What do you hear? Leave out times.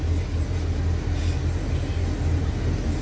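Steady low rumble of a car heard from inside the cabin.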